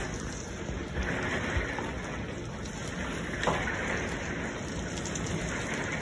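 Steady rain falling in a thunderstorm, an even hiss, with two brief taps about one and a half and three and a half seconds in.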